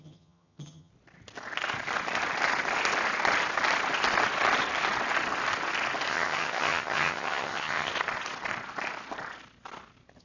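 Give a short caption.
Audience applauding.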